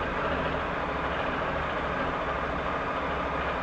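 Steady vehicle engine noise: a low hum under an even hiss, with no sudden changes.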